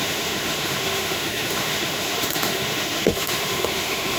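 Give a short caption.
Scattered sharp knocks, hard objects striking, over a steady rushing noise.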